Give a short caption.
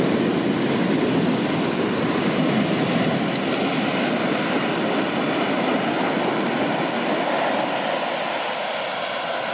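Large shorebreak surf breaking and washing up the beach.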